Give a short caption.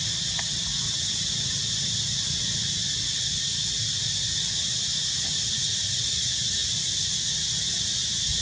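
Steady, high-pitched insect chorus that never lets up, over a low rumble.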